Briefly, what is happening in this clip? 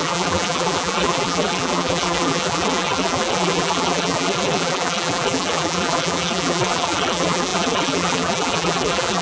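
Steady rain hitting a truck's windshield and cab, heard as an even hiss scattered with faint drop ticks.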